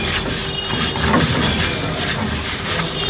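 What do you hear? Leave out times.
Scratchy rubbing on wood in irregular strokes, with a few sharp clicks, over a faint steady hum.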